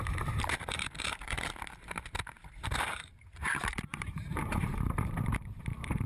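Irregular knocks, bumps and scraping of a canoe being handled and tipped down at the water's edge, picked up through the hull by a camera fixed to its bow, over a low rumble. The clatter eases for a moment about three seconds in.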